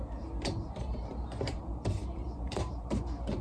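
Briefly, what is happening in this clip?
Tarot cards being handled on a table, picked up and laid down: a string of irregular light taps and clicks.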